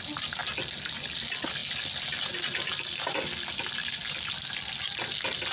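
Fish frying in hot oil in an aluminium wok, a steady sizzle full of small popping crackles, while a metal spatula scrapes and turns the fish in the pan. One sharp knock stands out about three seconds in.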